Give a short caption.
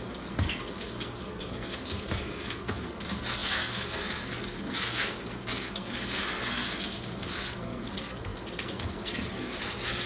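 Hot cooking oil sizzling steadily as masa pasteles fry.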